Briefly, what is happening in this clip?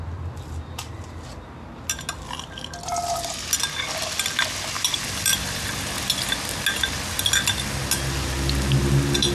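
Diced raw potatoes tipped into hot oil in a nonstick frying pan: a run of clicks and knocks as the pieces land and shift.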